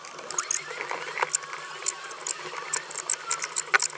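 Light, quick scratching clicks from the metal pin of a tramming arm in a CNC spindle collet dragging over the MDF spoilboard as the spindle is turned by hand. The pin is touching the bed all the way around, the sign that the spindle is now trammed square to the bed.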